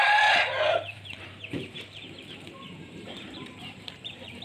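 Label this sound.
rooster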